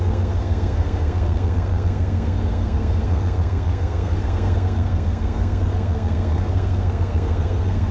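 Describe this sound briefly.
Tugboat's diesel engines running steadily under load, heard as a loud, even low drone with a steady hum above it. The sound is distorted by heavy vibration of the camera mount.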